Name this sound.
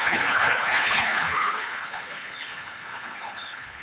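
rooster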